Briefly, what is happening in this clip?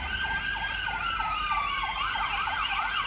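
Fire engine siren: a held wail tone that falls away and stops.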